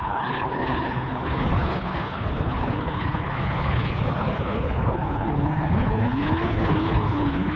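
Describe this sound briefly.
Drift car engines revving hard.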